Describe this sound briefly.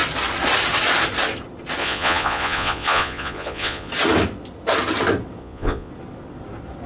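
A person rummaging through a refrigerator: scattered light clicks and knocks.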